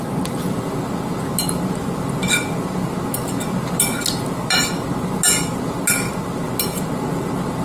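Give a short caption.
Metal fork clinking and scraping against a plate as corn is scooped up.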